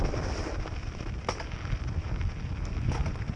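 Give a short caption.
Wind buffeting a mounted action-camera microphone over the low rumble of riding a snowy forest trail, with scattered sharp knocks and clicks from bumps.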